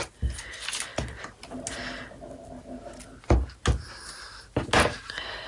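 Wood-mounted rubber stamps being inked and pressed onto kraft paper on a tabletop: a few scattered knocks, the loudest about four and a half seconds in.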